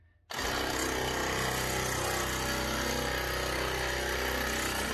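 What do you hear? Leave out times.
Electric drill driving a Dicfeos double-headed nibbler attachment as it punches its way through thin 27-gauge copper sheet.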